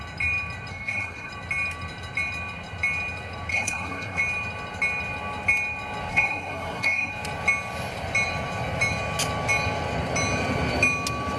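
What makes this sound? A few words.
freight train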